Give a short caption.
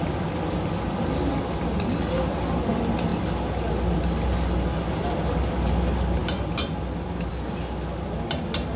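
Long metal spatula stirring and scraping mutton karahi in a steel karahi, with sharp clinks of metal on the pan.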